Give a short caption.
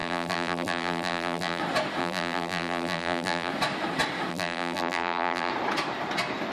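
1918 Case 20-40 tractor's two-cylinder opposed engine running slowly.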